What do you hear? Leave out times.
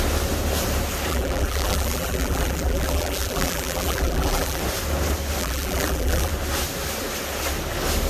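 Wind buffeting the microphone on a fishing boat under way, with water rushing along the hull and a steady engine hum underneath.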